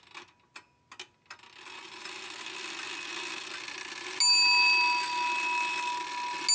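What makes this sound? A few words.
bell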